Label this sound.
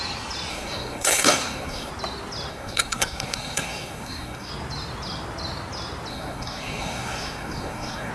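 air rifle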